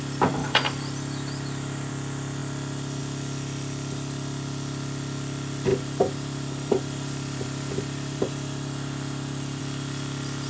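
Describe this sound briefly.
Electric hand planer shaving a wooden beam, its motor whine dipping and recovering as it bites the wood.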